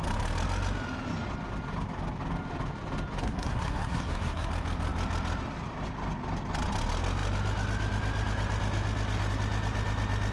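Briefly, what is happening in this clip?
Caterpillar 977K track loader's diesel engine running at high revs with a whine riding on it.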